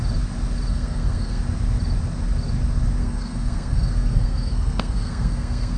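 Crickets chirping steadily in short triple pulses about twice a second over a low background rumble. Near the end comes a single sharp tap, the putter striking the ball.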